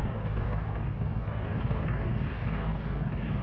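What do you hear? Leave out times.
Sikorsky CH-53G heavy transport helicopter hovering low: the deep, rapid beat of its six-blade main rotor over the steady running of its twin turboshaft engines, loud and even.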